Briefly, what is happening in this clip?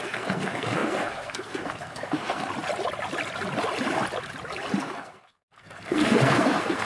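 Sea surf breaking and washing up a sandy beach, a rushing noise that swells and ebbs with each wave.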